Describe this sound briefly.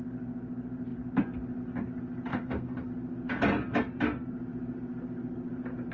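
A running kitchen appliance humming steadily, with scattered knocks and clatters of things being handled, a few in quick clusters.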